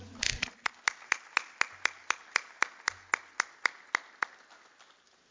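Applause: hands clapping in a steady run of about sixteen sharp claps at roughly four a second, with fainter clapping under them. The claps stop about four and a half seconds in.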